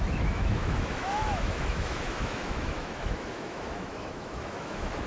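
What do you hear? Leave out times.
Ocean surf breaking and washing up the beach.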